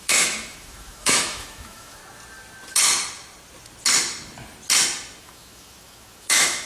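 Heavy cleaver smashing garlic cloves on a thick round wooden chopping block: eight sharp knocks at uneven intervals, about one a second, the last three coming closer together.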